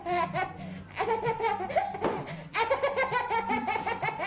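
A baby laughing in long runs of quick, breathy giggles, several laughs in a row.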